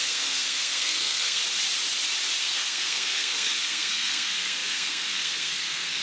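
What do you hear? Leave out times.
Automatic spray painting line running with a steady, loud hiss of air and spray in the booth.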